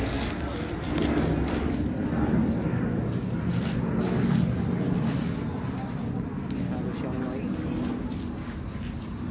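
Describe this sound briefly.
Indistinct voices of several people talking in the background.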